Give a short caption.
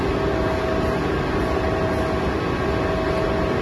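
Steady workshop hum and hiss.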